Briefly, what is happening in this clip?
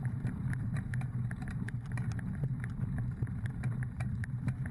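A vehicle running steadily, a loud low rumble that holds the same pitch and level throughout with no revving or gear changes.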